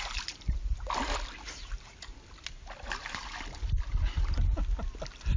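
A small hooked barramundi splashing at the water's surface as it is reeled in.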